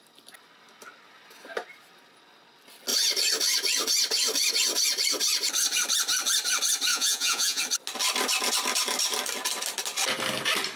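Hacksaw cutting through a glued stack of G10 and liner sheets clamped in a vise: fast back-and-forth strokes that start about two and a half seconds in, with one short break, and stop shortly before the end.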